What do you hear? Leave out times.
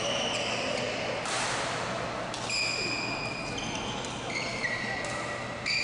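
Badminton rally on an indoor court: sports shoes squeak again and again on the court floor as the players move, with sharp racket strikes on the shuttlecock, in a large echoing hall.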